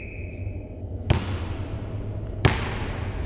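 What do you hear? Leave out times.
Three short, warbling blasts on a sports whistle, the last ringing on in the hall's echo.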